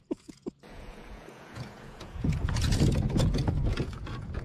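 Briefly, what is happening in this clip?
A person falling in a small fishing boat.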